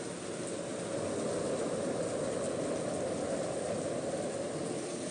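Propane forge's side-arm burner running at about 4 to 5 PSI: a steady, loud rushing noise of the gas flame firing the forge, a little louder from about a second in.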